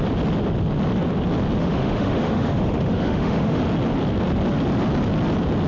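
Wind buffeting an outdoor camera's microphone: a loud, steady low rumble with no other sound standing out.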